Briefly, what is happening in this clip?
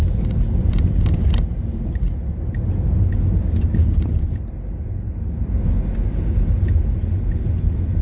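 A car driving along, heard from inside the cabin: a steady low rumble of engine and road noise.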